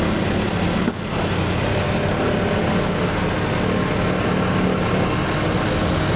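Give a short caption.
Douglas DC-3's twin radial piston engines running, heard from inside the cabin as the aircraft rolls along the runway.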